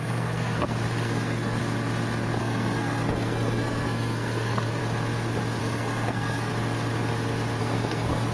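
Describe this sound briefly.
Motorboat engine running steadily at high speed, a constant drone over the rush of water and wind.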